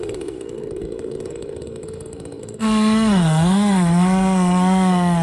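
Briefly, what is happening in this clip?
Solo 681XS two-stroke chainsaw cutting through a large log at full throttle, its pitch sagging and recovering as the chain loads up in the wood.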